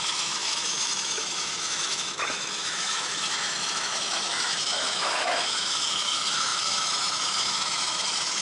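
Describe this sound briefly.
Small electric motor of a solar-powered toy airboat spinning its plastic propeller: a steady, high-pitched whirring buzz.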